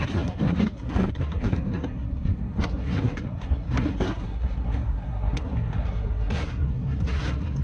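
Scrap metal clattering and banging as pieces are pulled and dropped out of a pickup bed, in irregular knocks, over a steady low engine rumble.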